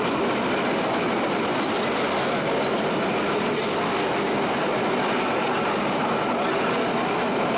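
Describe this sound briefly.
Vintage subway train running, heard from inside the car: a steady loud rumble and rattle of wheels on the track with a constant hum under it.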